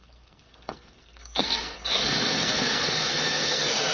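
Cordless drill driving a self-drilling screw through the manifold's mounting bracket into OSB. It gives a short burst about one and a half seconds in, then runs steadily for the last two seconds.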